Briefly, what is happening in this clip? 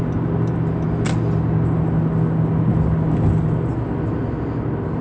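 Car cabin noise while cruising on an expressway.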